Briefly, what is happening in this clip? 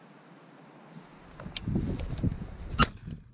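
Wind buffeting the microphone in gusts, with a few sharp cracks through it.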